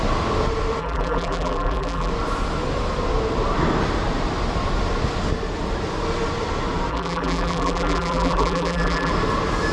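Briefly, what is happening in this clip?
Subway station ambience heard from the concourse: a steady rumble with a few held humming tones, in keeping with a metro train running on the tracks below.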